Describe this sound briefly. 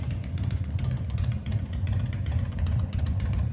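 Big Dog K-9 chopper's S&S V-twin engine idling steadily through its chrome dual exhaust pipes.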